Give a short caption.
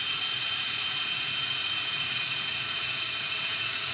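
Learjet 45's Honeywell TFE731 turbofan engines idling on the ramp: a steady, high, multi-toned whine.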